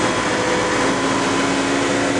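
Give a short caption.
125 hp hydraulic marine thruster running steadily under power, a loud even mechanical hum with several held tones, its propeller churning the water into a rooster tail of wash.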